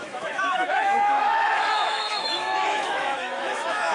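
Several men's voices shouting and calling over one another on a football pitch, with one long drawn-out call about a second in.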